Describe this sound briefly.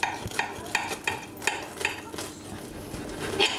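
A knife sawing through the crust of a baked, sugar-topped brioche ring in several runs of quick scraping strokes, with short pauses between them.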